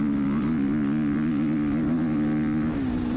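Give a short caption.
A 2019 Husqvarna FC450's single-cylinder four-stroke engine running hard at race speed through an FMF titanium silencer. The pitch dips and climbs back a few times, but mostly the engine holds steady at high revs.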